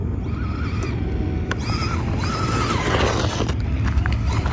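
Electric motor of a 1/4-scale RC dirt bike whining faintly, its pitch wavering up and down in short bursts as the throttle is worked, over a steady low outdoor rumble.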